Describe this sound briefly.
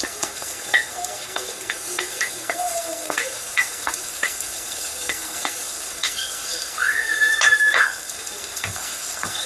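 Wooden spatula scraping sauce out of a ceramic bowl and tapping against the bowl and wok in irregular knocks as canned sardines are added to simmering sambal, over a faint sizzle.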